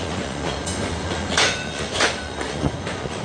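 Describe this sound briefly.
A VIA Rail P42DC diesel locomotive pulls a passenger train past.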